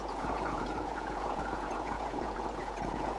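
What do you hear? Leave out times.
Spring water gushing steadily from a spout and splashing down, an even rushing sound, over a constant low hum.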